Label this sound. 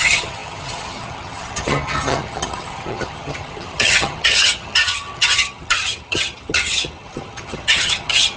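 utensil scraping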